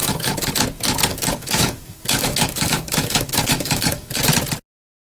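Typewriter keys typing in a quick, steady run of clicks, pausing briefly about halfway through and stopping a little after four and a half seconds in.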